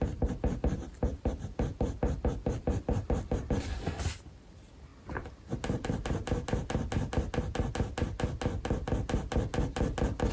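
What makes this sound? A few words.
coloured pencil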